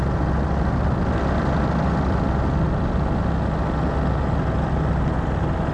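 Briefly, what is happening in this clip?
Paramotor engine and propeller running steadily.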